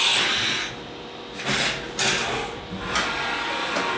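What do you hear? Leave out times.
A 1995 Haas VF-3 CNC vertical mill's end mill cutting a metal block into soft jaws.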